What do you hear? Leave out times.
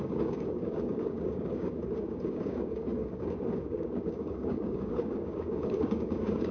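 Petrol lawn mower being pushed with its engine off, its wheels rolling over the ground with a steady rattle.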